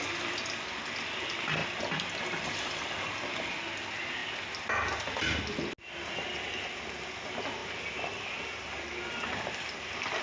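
Pieces of raw banana deep-frying in hot oil: a steady sizzle, with a few sharp knocks of a utensil against the pan about one and a half and four and a half seconds in.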